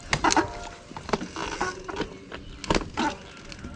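Mountain bike clattering and knocking as it rides over rough trail ground, with a series of irregular sharp knocks.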